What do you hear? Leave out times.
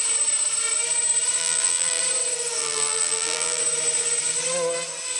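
Small quadcopter's four electric motors and propellers whining as it hovers, the pitch wavering up and down as the flight controller keeps correcting.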